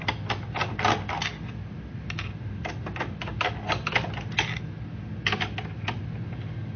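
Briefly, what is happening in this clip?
Screwdriver clicking and ticking on screws and a steel plate as the screws are loosened inside an all-in-one PC: irregular small clicks.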